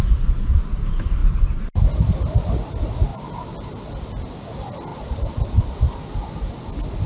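Small songbird giving short, high chirps, repeated irregularly a few times a second, over gusts of wind rumbling on the microphone.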